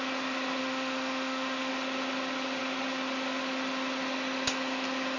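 Steady whir of a small motor with a constant hum. One sharp snip near the end as flush cutters cut through a pin-header strip.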